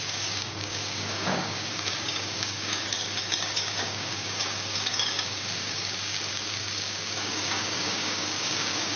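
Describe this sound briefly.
Diced meat sizzling on a hot teppanyaki griddle.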